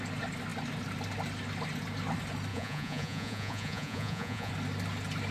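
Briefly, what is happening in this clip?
Water trickling and pouring into a crab-fattening tank over a steady low hum.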